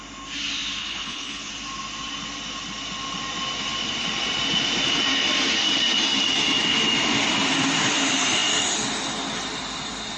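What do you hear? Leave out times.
PESA SA135 diesel railcar passing through the station.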